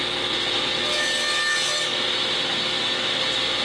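Table saw running steadily, its blade cutting a groove into a small spalted pecan and mahogany side panel fed along the fence. The cut itself comes about a second in and lasts under a second.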